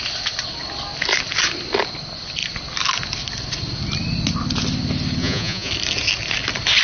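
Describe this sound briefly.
A knife cutting and hands tearing apart a ripe jackfruit: a string of irregular sharp crackles and snaps as the rind and sticky flesh split. A steady high insect drone runs underneath.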